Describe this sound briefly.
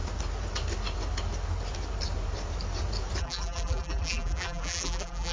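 Close-miked eating: chewing of stir-fried tofu and chili peppers as many small, irregular wet clicks and smacks, with now and then a chopstick touching the plate. A steady low hum lies underneath.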